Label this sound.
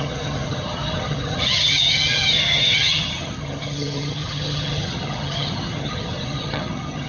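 forestry harvester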